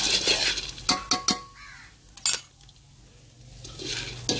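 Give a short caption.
Metal spoon stirring and scraping oiled popcorn kernels around a metal karahi, the kernels rattling against the pan.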